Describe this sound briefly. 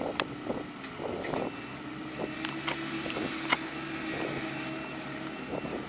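Claas Scorpion telehandler's diesel engine running as it travels over stubble with a load of straw bales, its note rising and falling a few times, with occasional sharp clicks and knocks.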